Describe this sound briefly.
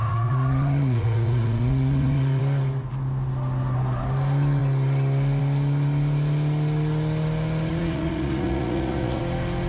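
Race car engine running under load.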